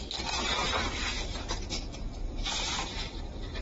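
Pages of a paperback children's book being turned, with faint paper rustles in a few short spurts.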